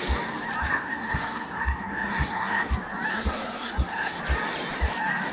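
A flock of waterbirds calling faintly, many short calls overlapping, with soft low thumps about twice a second.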